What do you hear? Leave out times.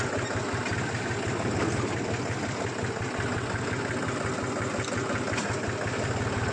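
Tractor engine running steadily at low speed, heard close up from the driver's seat.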